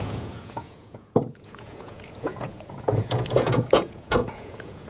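Handling noises as a crappie is unhooked by hand in a boat: a sharp tap about one and a half seconds in, then a run of small knocks and scuffs.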